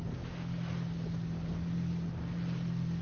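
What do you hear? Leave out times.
Motorboat engine running steadily under way, a constant low drone, with wind buffeting the microphone and water rushing past the hull.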